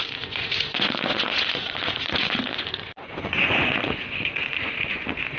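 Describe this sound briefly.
Dry sand-cement-clay balls being crumbled by hand: a dense, gritty crackling and crunching as the lumps break and the grains fall.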